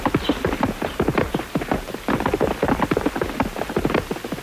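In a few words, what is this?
horse hooves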